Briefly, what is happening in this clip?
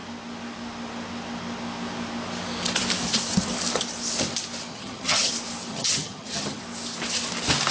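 Cardboard box being opened by hand.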